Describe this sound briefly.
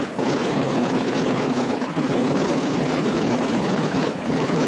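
Fireworks display at close range: a dense, unbroken barrage of explosions that merges into one continuous loud din.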